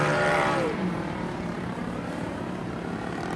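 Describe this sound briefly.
Engine and propeller of a radio-controlled scale Fokker D.VIII model airplane in flight overhead, droning steadily.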